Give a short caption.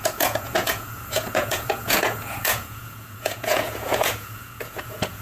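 Scattered plastic and metal clicks and knocks as a VHS cassette is pressed and handled in the open cassette carriage of a National NV-J1 VCR.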